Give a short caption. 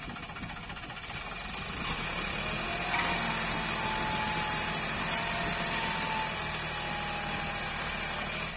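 John Deere 5050E tractor's three-cylinder diesel engine labouring under heavy load as the tractor, stuck in deep mud with a loaded trolley, tries to pull free.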